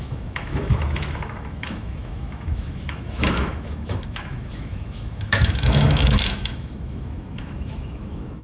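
Knocks and rattles of a wooden door being handled and opened. The loudest clatter comes about six seconds in, and the sound cuts off suddenly near the end.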